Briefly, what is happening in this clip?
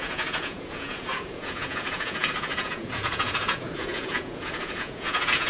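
Scalp massager brush scrubbing over damp hair and scalp, working in hair serum.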